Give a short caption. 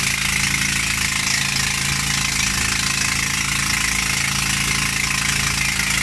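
Outrigger bangka boat's inboard engine running steadily while underway, under a constant rush of wind and water.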